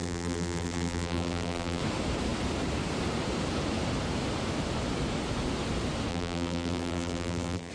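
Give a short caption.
Noisy rushing of a fast Alpine mountain stream pouring over rocks, a steady even wash of water.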